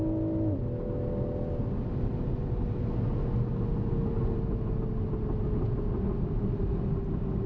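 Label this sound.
car engine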